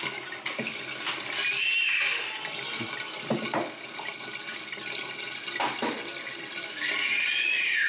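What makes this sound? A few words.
sink water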